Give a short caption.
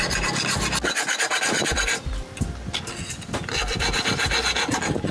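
Handheld angle grinder cutting through the steel of a tractor disc-plough blade, a harsh, continuous grinding rasp.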